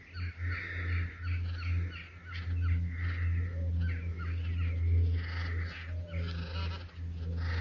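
Crows cawing repeatedly in short harsh calls, over a steady low hum.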